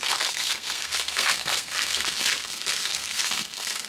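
Packaging crinkling and rustling in the hands as a parcel is opened, in an uneven run of rapid crackles.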